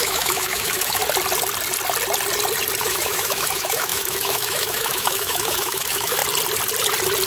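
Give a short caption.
Small stream of water running and splashing over rocks in a little cascade, a steady trickling rush.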